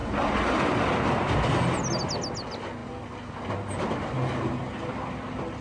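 Large wheel loader's diesel engine running heavily while it tips a bucket of soil into a dump truck, with a loud rush of noise in the first couple of seconds as the load goes in. Birds chirp briefly partway through.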